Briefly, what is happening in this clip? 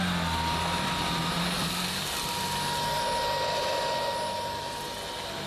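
Hoover H Free 500 cordless stick vacuum running over carpet.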